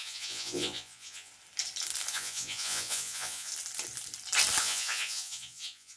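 Whole spices and bay leaves sizzling in hot oil in a steel kadhai, with a metal spatula scraping and clicking against the pan as they are stirred. The sizzle surges louder about four seconds in, then dies down toward the end.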